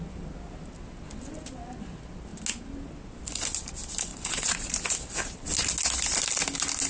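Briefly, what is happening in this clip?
Plastic chocolate-bar wrapper crinkling in the hands.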